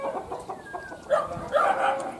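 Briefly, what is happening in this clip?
Animal calls.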